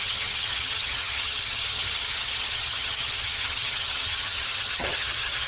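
Flour-dredged steaks browning in hot corn oil in a braiser pan: a steady sizzle, with one short click about four and a half seconds in.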